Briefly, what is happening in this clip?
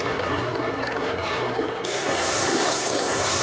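A spindle sander runs steadily while knife handle scales are pressed against its abrasive sleeve.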